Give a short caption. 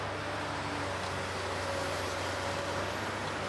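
Caterpillar 385C large hydraulic excavator running steadily under load, a constant low diesel drone with a wavering whine above it, as it swings, dumps and digs.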